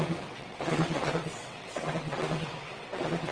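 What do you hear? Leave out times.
Electric locomotive and long container freight train passing close by.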